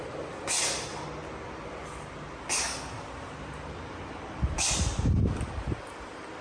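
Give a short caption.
A man blowing breaths out through pursed lips as if asleep.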